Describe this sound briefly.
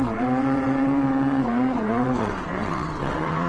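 Ski-Doo Freeride 146 snowmobile's turbocharged two-stroke engine under way, its pitch climbing and falling with each throttle change.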